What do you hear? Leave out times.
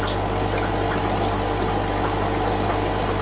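Steady trickle of running aquarium water over a constant low hum, unchanging throughout.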